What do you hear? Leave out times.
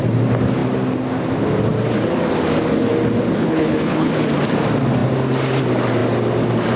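Powerboat engines running at speed, their pitch rising and falling as the boats pass, with the hiss and slap of spray and waves off the hulls.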